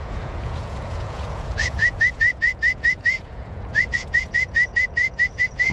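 A bird calling: two quick runs of short, sharp, upward-hooked notes, about five a second, the first starting about one and a half seconds in and the second about three and a half seconds in.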